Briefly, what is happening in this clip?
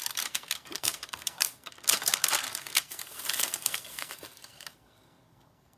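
Plastic toy packaging being crinkled and torn open by hand.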